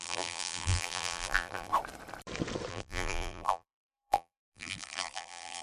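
Quick-cut kitchen sounds: food sizzling in a wok, with a low knock about half a second in, then, after a short gap, liquid being poured into a drinking glass near the end.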